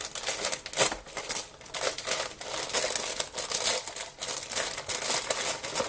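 Plastic wrapper of a stack of Marie biscuits crinkling and rustling irregularly as it is handled, with a few sharp clicks.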